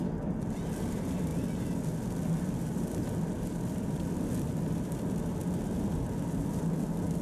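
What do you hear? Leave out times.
Steady low rumble inside a moving car's cabin: tyres on a rain-soaked expressway and the engine at cruising speed.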